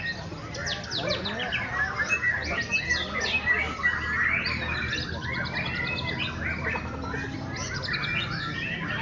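White-rumped shamas singing in a contest ring, several birds at once: a dense, loud mix of whistles, fast trills and chattering notes with no pause.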